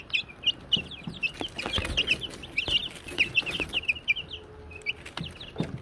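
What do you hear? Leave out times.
A brood of Wyandotte chicks peeping continuously, many short high chirps overlapping. Scattered light taps and rustles run underneath.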